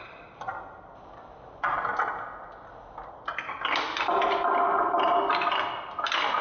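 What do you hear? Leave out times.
Glass marbles rolling down wooden marble-run tracks, with many quick clicks and clacks as they hit the wood and each other, and a rattling, ringing run as a group spins round the wooden spiral.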